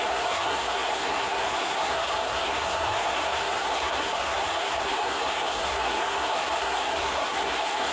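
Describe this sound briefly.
Steady whirr and hiss of a film projector running.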